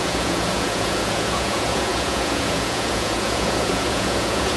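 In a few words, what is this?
background noise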